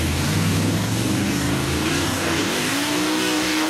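Supercharged engine of a drag-racing truck at full throttle, its pitch climbing as it accelerates, dipping once about two and a half seconds in at a gear change, then climbing again.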